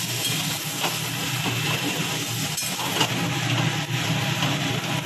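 Ivy gourd frying in a metal kadai, sizzling after water is poured in, with a steel spatula scraping and stirring now and then, over a steady low hum.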